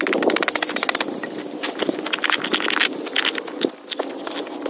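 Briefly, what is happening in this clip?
Hands scraping and scooping dry soil out of a small hole.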